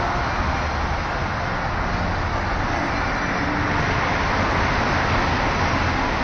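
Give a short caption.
Baltimore Metro Subway car running, heard from inside.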